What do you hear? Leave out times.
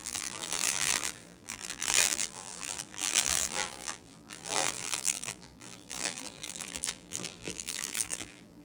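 Irregular crinkling and rustling of a plastic carrier bag, a cardboard takeout box and aluminium foil, handled and opened by hand.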